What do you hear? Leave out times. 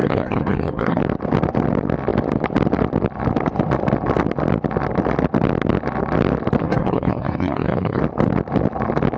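Steady wind and road rumble on a bicycle-mounted camera's microphone while riding, with many small irregular knocks mixed in.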